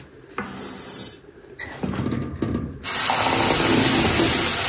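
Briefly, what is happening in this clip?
Water from a kitchen tap running into a pot of rice at a stainless-steel sink, as the rice is rinsed to wash off its starch.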